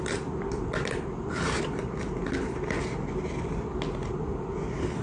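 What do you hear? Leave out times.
Cardboard booster display box being pried open by hand: a few sharp clicks and a short soft rustle as the lid flap is worked up.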